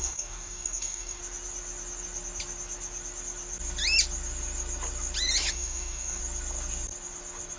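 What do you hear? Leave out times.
Newborn mouse pups squeaking.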